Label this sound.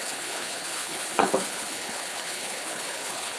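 glass bowl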